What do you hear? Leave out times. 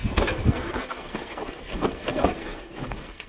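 Giant Reign 29 full-suspension mountain bike rattling over rough, rocky singletrack, with irregular knocks and clatter from the frame and drivetrain over a low rumble.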